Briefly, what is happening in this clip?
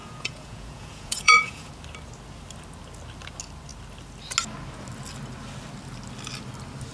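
Metal serving spoons and a ladle clinking against ceramic plates and bowls while food is dished out: scattered single clinks.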